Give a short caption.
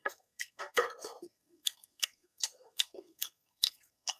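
Close-miked open-mouthed chewing of mughlai paratha with curry: rapid wet clicks and lip smacks, irregular and ongoing.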